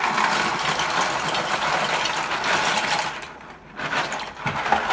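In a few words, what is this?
pasta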